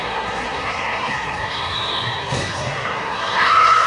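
Volleyball rally on a hardwood gym court, echoing in the hall: a sharp ball strike about two and a half seconds in, over a murmur of voices. Near the end comes a louder, drawn-out high squeal.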